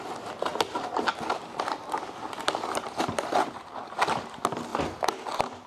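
A slime kit's cardboard packaging being cut and pulled open with a knife: irregular scraping, ripping and clicking.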